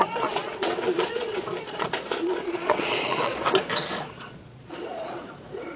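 Small plastic building-toy pieces clicking and knocking as a figure is handled. The clicks are scattered and light, and they stop a little past the middle.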